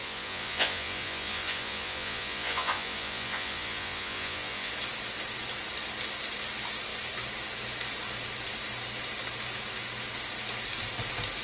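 Food sizzling in a frying pan: a steady crackling hiss, with a few faint clicks over it.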